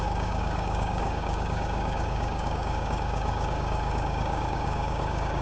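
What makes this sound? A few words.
tractor engine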